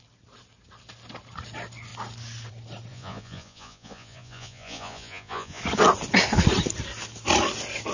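Central Asian Shepherd puppy panting, faint at first and then loud and close from about five and a half seconds in.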